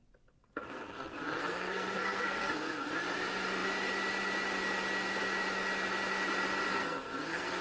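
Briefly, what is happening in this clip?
Countertop blender blending thick pesto: a few clicks.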